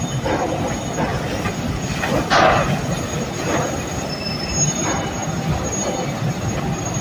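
Large motor yacht passing close by: a steady low engine rumble under repeated rushing surges of water from its hull wash, the loudest about two seconds in.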